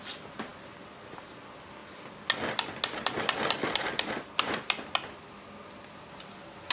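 A utensil knocking and scraping against a stainless steel mixing bowl while thick chocolate whipped cream is worked and scooped. There is a quick run of sharp clicks and scrapes about two and a half seconds in, then two more clicks near the end, over a steady kitchen hum.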